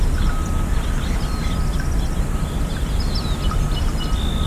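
Small songbirds chirping and trilling repeatedly over a steady low rumble.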